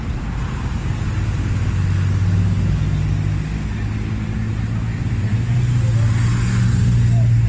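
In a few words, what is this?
vehicle engine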